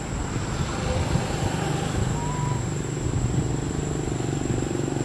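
Steady low drone of a motor engine in the background, holding an even pitch and growing a little stronger about two seconds in.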